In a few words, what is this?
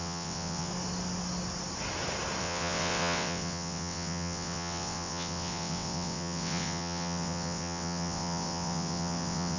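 crickets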